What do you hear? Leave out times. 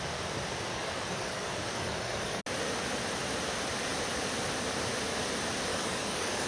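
Waterfall: a steady rush of falling water.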